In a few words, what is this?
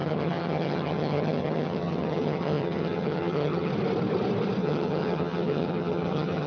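aircraft engine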